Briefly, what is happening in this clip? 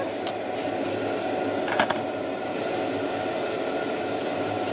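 Steady whir of a kitchen range hood fan, with a few light clinks of a metal ladle against the wok.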